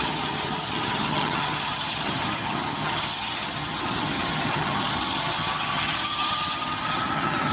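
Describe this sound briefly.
Boeing CH-47 Chinook helicopter running on the ground, twin turboshaft engines whining and tandem rotors turning.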